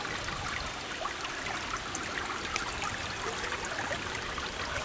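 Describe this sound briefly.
Flowing water, a steady rushing hiss.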